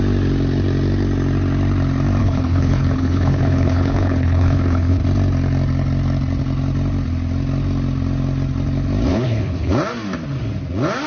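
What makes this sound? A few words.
motorcycle exhaust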